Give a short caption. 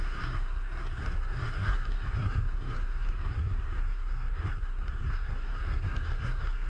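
Audi A3 driving along, heard from a camera mounted low on the car's side by the front wheel: steady, heavy rumbling road and wind noise.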